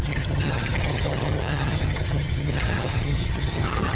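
Wind rushing over the microphone while a hardtail mountain bike rattles over rough trail, with many short clicks and knocks throughout.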